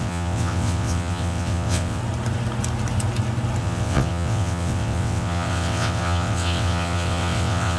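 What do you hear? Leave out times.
Garlic slices frying gently in olive oil in a pan: a soft sizzle with scattered pops over a steady low hum.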